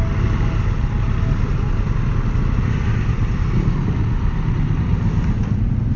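Triumph Tiger 1200 Rally Explorer's three-cylinder engine running as the motorcycle is ridden, a steady low rumble.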